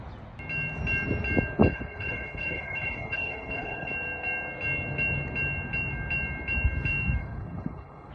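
Railroad bell ringing in a steady rhythm, a little over two strikes a second, stopping about seven seconds in, over a low rumble.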